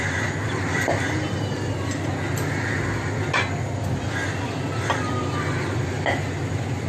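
Spatula knocking against a kadhai while the thick cooked besan-and-coriander mixture is scraped out onto a plate: four sharp knocks a second or two apart over a low steady hum.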